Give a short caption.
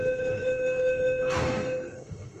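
Hong Kong MTR door-closing warning tone.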